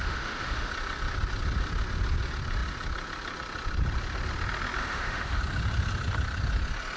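Land Rover Defender's engine running at low speed as it crawls toward the camera over a rough dirt track, a loud uneven low rumble that eases about six and a half seconds in. A steady high buzz sits underneath.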